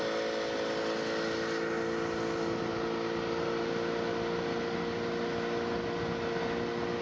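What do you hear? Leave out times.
Motorboat engine speeding up.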